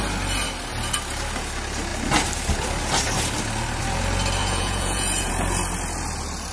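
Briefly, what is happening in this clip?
JCB 3DX backhoe loader's diesel engine running under load as it works its front bucket, revving up and down.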